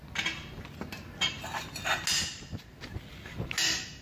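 Turned metal swivel fittings of a homemade big gun sprinkler clinking and knocking together as they are fitted by hand: a few separate sharp clinks, the loudest a little past the middle and another near the end.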